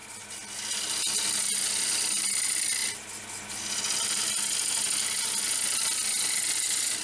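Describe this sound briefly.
A drill-bit cutter scraping shavings from a spinning green-wood bowl blank on a small 370 W wood lathe: a rushing, hissing cut in several passes.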